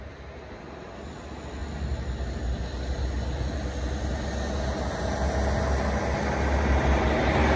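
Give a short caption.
Oshkosh deicing truck approaching and driving past.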